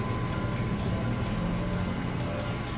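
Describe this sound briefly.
Small grocery store ambience: the steady hum of refrigerated open display cases, with background voices and a few clicks and knocks.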